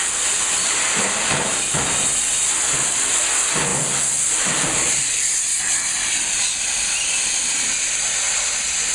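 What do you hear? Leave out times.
Garden hose spray nozzle hissing steadily as its jet of water rinses a cast iron BBQ burner and splashes into a steel wheelbarrow, washing off the molasses-and-water rust remover after its soak.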